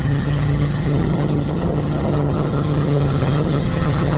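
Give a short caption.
Motor scooter engine running steadily while riding, with heavy wind rush on the microphone.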